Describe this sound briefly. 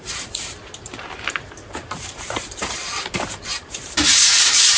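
Sandpaper rubbing along varnished wooden oar shafts by hand: steady sanding strokes with short pauses, scuff-sanding the polyurethane between coats.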